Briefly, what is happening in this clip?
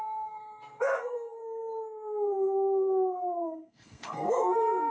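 A Samoyed howling: one long, slightly falling howl.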